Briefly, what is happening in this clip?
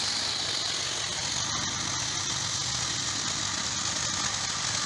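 Portable band sawmill running: its small engine drones steadily while the band blade cuts through a timber beam, with a steady high hiss of sawing.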